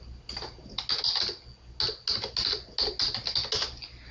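Typing on a computer keyboard: a quick run of about a dozen keystrokes from about a second in until near the end, entering a word into a search box.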